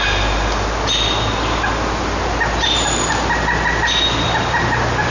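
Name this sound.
woodpecker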